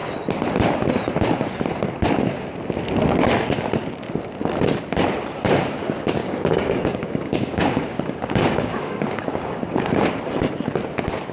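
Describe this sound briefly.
Fireworks and firecrackers going off all around: a dense, irregular string of sharp bangs and pops, a few much louder than the rest.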